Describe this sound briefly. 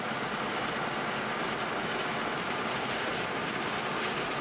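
Steady road noise of a car driving at speed: tyres rolling on pavement and the engine running, holding an even level throughout.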